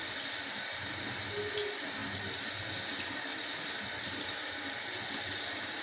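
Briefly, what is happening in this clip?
Bathroom sink faucet running, a steady hiss of water.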